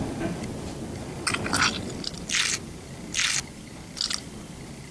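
Maple syrup squirting from an aerosol spray-can nozzle onto pancakes, in a series of short hissing spurts about one a second.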